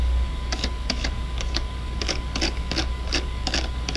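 Computer keyboard keys and mouse buttons clicking irregularly, a dozen or so clicks, over a faint steady electrical hum.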